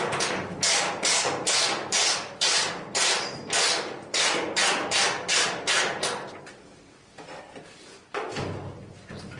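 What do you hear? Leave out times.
A few scattered light knocks.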